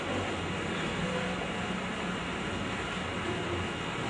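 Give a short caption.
Steady rushing room noise with a low hum, flat throughout, with no distinct events.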